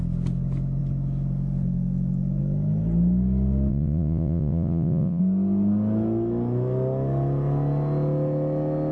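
1992 Eagle Talon's four-cylinder engine running shortly after a cold start with no exhaust back pressure. Its speed is steady at first, rises about two and a half seconds in, wavers, climbs slowly again and drops near the end.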